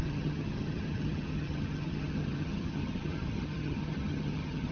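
A steady low rumble with no clear rhythm or pitch changes.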